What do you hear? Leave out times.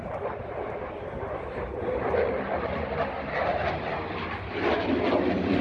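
Saab JAS39 Gripen's single turbofan jet engine passing overhead during a flying display.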